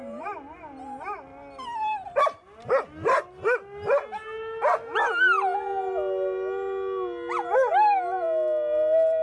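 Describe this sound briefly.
Dogs howling along with a siren, their wavering howls rising and falling over the siren's steady tone.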